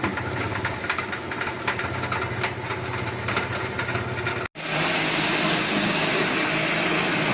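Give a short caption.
Electric meat grinder running as chunks of beef and chicken are pushed into it, with a steady hum and scattered clicks.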